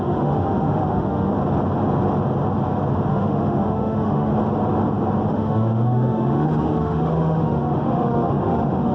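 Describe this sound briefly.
In-cabin drone of a 2006 Ford Mustang's 4.0-litre V6 at highway cruise, mixed with steady road and wind noise.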